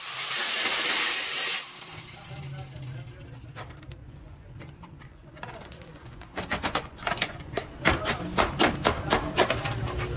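Angle grinder with a cutting disc slicing through a rusted rocker panel, stopping abruptly about one and a half seconds in. Near the end comes a quick run of sharp hammer strikes on rotten rocker-panel metal, about three to four a second, knocking the rusted section out.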